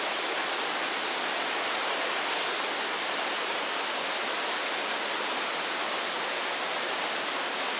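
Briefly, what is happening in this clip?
Mountain river rushing through a rock gorge: a steady, unbroken rush of fast water.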